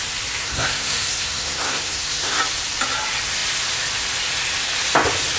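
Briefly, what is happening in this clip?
Chicken, noodles and vegetables in sauce sizzling steadily on a hot flat-top steel griddle, with a metal spatula scraping and clicking on the steel now and then as the food is stirred.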